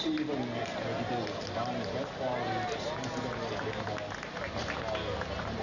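Voices of people talking around an outdoor basketball court, with irregular knocks of basketballs bouncing on the hard court surface. A short high beep sounds just after the start.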